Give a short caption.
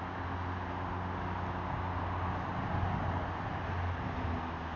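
Steady roar of airport and road traffic noise.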